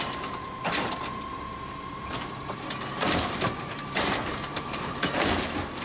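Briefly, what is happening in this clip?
Natural-gas automated side-loader garbage truck at work: its lift arm grips and dumps yard-waste carts over a steady whine from the hydraulics, with repeated sharp knocks and bangs of cart and arm. The truck's engine runs underneath.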